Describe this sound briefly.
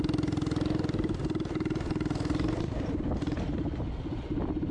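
Small gas engine of a motorized drift trike running hard, its pitch wavering up and down as the throttle is worked. Wind buffets the rider's camera microphone.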